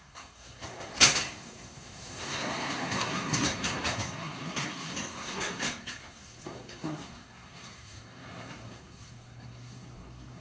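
A sharp knock about a second in, then several seconds of scraping and clattering handling noise that fades to a faint low steady hum.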